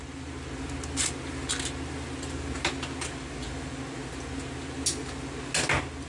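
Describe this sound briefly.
A knife being used to cut open a stubborn plastic ration packet, with the packaging handled: scattered sharp clicks and snaps.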